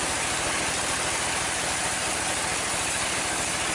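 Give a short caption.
Sawmill band saw running steadily with a loud, even machine noise and a low hum.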